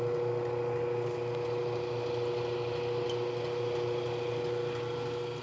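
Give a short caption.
Brastemp Baby BLK20 top-loading washing machine in its spin cycle, spinning out a rug: the motor and basket run with a steady whining hum.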